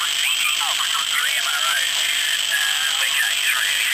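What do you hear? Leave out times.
Receiver audio from an amplified crystal set turned into an 80-metre direct-conversion receiver by a 3.5 MHz beat frequency oscillator: hissy band noise with indistinct single-sideband amateur voices.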